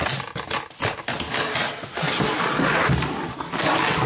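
Cardboard packaging being opened and handled: a quick run of small clicks and knocks, then a longer rustling, scraping slide as the inner hard-shell case is drawn out, with a dull thump about three seconds in.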